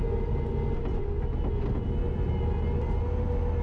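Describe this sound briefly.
Bobcat T650 compact track loader's diesel engine running steadily under working load while grading dirt, heard from inside the cab, with a constant whine over a deep rumble.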